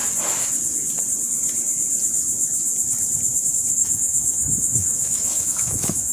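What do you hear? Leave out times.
A steady, high-pitched insect chorus with a fast, even pulse, from crickets or similar insects in the trees, running without a break.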